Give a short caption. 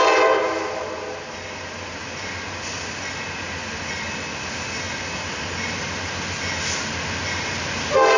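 Norfolk Southern GE C40-9W diesel locomotive sounding its air horn as the train approaches, in a long, long, short, long pattern: the standard signal for a grade crossing.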